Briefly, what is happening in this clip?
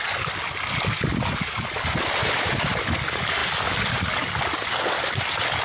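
Many stranded fish flapping and splashing in very shallow water: a dense, continuous patter of small splashes and slaps.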